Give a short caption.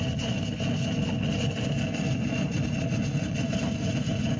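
Popcorn kernels rattling as they are poured into an aluminium drink can.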